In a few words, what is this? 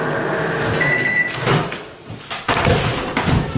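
appliance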